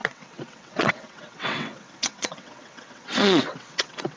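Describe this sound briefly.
Close-up scuffling and sharp knocks as a dog plays with a fluffy toy against the phone.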